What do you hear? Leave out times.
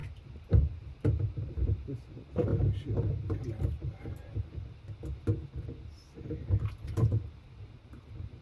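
Plastic lower spray arm of a GE dishwasher being gripped and worked by hand inside the tub: irregular plastic clicks and knocks over rumbling handling noise.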